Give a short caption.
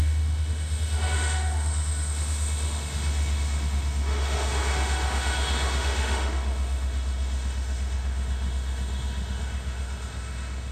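Freight train's diesel locomotives passing close below and sounding their air horn.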